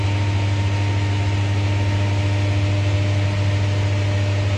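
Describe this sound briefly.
Steady hum and airy hiss of the climate-control fan unit in an enclosed Ferris wheel cabin, with a low drone and a few fixed tones running evenly throughout.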